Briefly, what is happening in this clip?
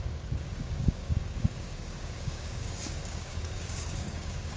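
Wind rumbling on the microphone outdoors.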